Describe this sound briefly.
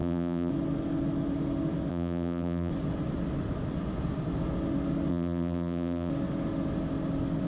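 PistenBully 600 snow groomer's diesel engine running steadily under load, heard from inside the cab, with a constant hum over the engine noise.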